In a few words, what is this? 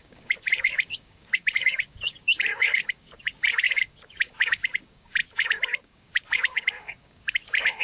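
quail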